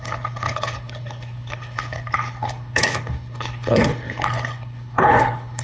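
Paper rustling and crinkling as a small folded paper slip is taken from a plastic cup and unfolded, with light taps and clicks. A short, louder burst comes about five seconds in.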